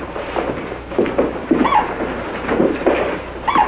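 Cardioscope heart monitor blipping about every two seconds, each blip a short chirp that dips in pitch, with softer low blips between: a slow, very weak heart rhythm during a cardiac arrest.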